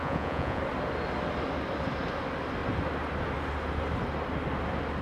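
Amtrak GE P32-8BWH diesel locomotive running as it moves past: a steady low engine drone over a broad, even rumble.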